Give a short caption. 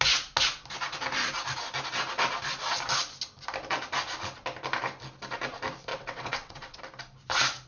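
A tool rubbed and scratched across watercolour paper, lifting out lights in the painting. It is a steady scratchy scrubbing.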